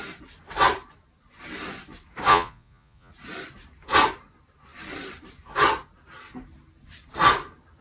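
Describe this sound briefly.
A man's rhythmic breathing through a set of one-handed kettlebell swings.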